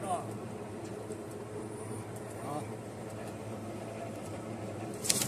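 Twin-shaft metal shredder running with a steady motor and gearbox hum. Near the end, loud sharp cracking and crunching as its toothed cutters bite into an aluminium strip.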